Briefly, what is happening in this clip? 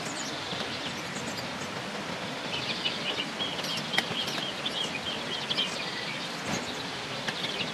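Birds chirping and trilling in short repeated phrases over a steady background hiss.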